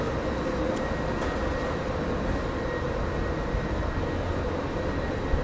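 Steady urban background drone: a low, even rumble with a faint constant high whine over it, with no distinct events standing out.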